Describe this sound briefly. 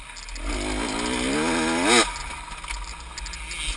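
Off-road dirt bike engine, heard from the rider's seat, revving hard in two long pulls with its pitch climbing and wavering as it goes through the gears. The engine drops back off the throttle between the pulls.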